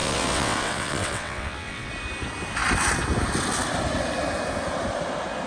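A Toyota HiLux ute drives past on the beach, its engine running under wind buffeting the microphone and breaking surf. There is a brief louder rush about halfway through.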